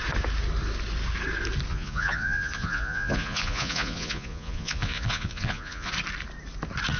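Soft clicks and rustling of knife work on a red deer carcass, with a thin, high, drawn-out animal call heard three times: at the start, about two seconds in, and near the end.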